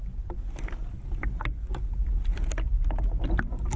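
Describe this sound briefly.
Underwater camera sound: a deep, muffled rumble of water moving around the camera.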